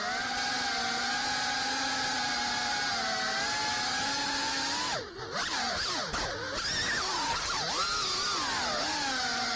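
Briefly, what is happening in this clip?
GEPRC Cinelog35 cinewhoop's brushless motors and ducted propellers whining as picked up by the onboard camera's microphone, the pitch rising and falling with the throttle.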